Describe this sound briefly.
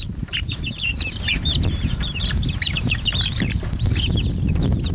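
Young chickens cheeping and clucking, many short high calls overlapping.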